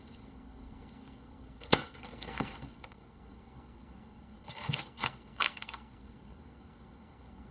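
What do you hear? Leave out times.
Clear plastic clamshell packaging being handled and opened, giving a few sharp plastic clicks and crinkles.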